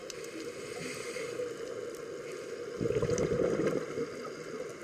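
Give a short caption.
Scuba diver breathing through a regulator, heard underwater.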